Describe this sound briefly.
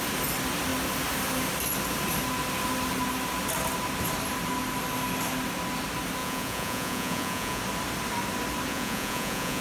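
MBTA Green Line light-rail train at the platform, a steady hum and rumble.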